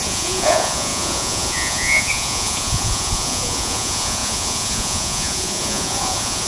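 Pond-side outdoor ambience: a steady high hiss, with a short rising double chirp from a bird about one and a half seconds in and a brief lower call a little after one second.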